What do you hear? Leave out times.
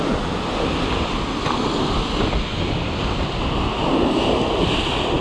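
Sea surf breaking and washing over shoreline rocks, with wind buffeting the microphone in a heavy low rumble.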